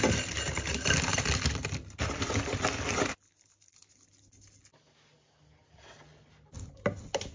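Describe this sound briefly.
Kitchen sounds in a run of short, abruptly cut clips: an orange squeezed by hand with juice splashing and dripping into a glass bowl, and later orange sauce stirred in a pan with a spatula.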